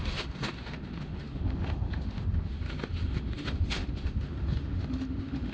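Rustling of plastic bags and cloth luggage with scattered sharp clicks and knocks as bags and straps are handled on a loaded touring bicycle, over a steady low rumble.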